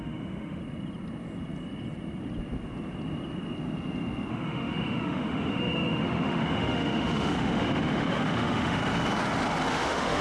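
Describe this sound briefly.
Airbus A330-300 jet airliner on final approach with gear down, passing low overhead.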